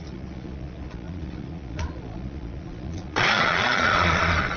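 Ninja personal blender: a click as the empty cup is set on the motor base, then the motor starts suddenly when the cup is pressed down and runs for about a second and a half, its pitch rising and falling as it spins up and dies away.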